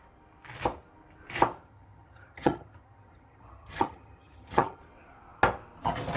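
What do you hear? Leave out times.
Cleaver chopping cabbage on a wooden cutting board.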